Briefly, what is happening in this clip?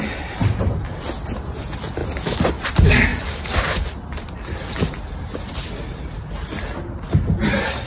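Heavy oak firewood rounds being pulled out of a pickup bed and handled by hand: a few dull knocks of wood on wood and on the truck bed.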